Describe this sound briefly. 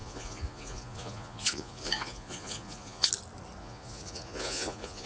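Biting and chewing grilled chicken wing: scattered sharp crisp clicks and wet mouth sounds.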